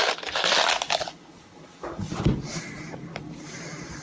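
A candy wrapper crinkling as it is handled: a bout of crackling in the first second or so, then a shorter bout with a sharp click about two and a half seconds in.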